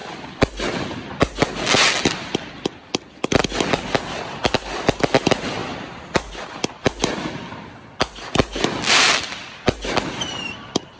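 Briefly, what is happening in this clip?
Fireworks going off in quick succession: sharp bangs and pops throughout.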